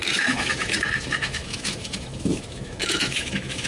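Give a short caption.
Small steel bolts clinking and rattling against a 4L80E transmission pump as they are handled and set into the bolt holes by hand.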